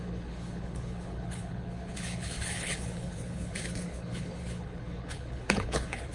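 Steady low hum of a room fan or air-conditioning unit, with rustling and handling noise as the bottle is carried along, and a sharp click about five and a half seconds in as a door latch is worked.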